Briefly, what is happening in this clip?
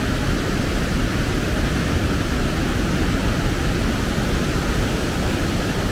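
White-water river rapids rushing, a steady even hiss of water that holds without change.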